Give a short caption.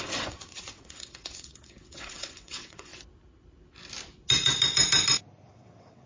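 Kitchen handling sounds: scattered knocks and clinks of utensils and dishes.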